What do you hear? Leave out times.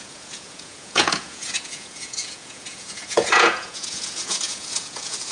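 Hard plastic battery-pack casing being handled on a workbench.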